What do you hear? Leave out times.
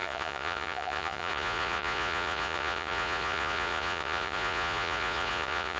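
Tractor engine running steadily at idle, an even, unchanging engine sound.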